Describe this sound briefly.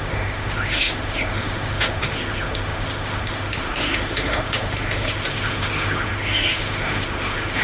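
Pair of budgerigars chirping and chattering.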